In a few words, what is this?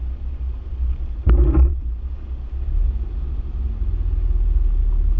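car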